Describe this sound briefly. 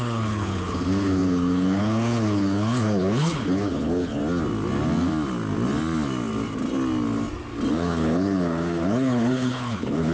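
Yamaha YZ125X 125 cc two-stroke single-cylinder dirt bike engine under way.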